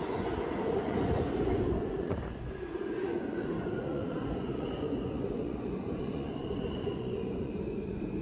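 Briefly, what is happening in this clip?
New York City subway train running with its steel wheels squealing against the rails, over a continuous rumble.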